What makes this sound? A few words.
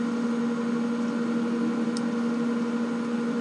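electrical hum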